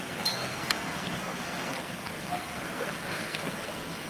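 Steady patter of light rain, with a couple of short clicks in the first second.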